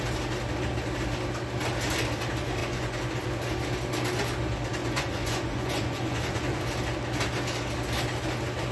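A steady low hum with an even background hiss, and a few faint, brief scratchy ticks scattered through it.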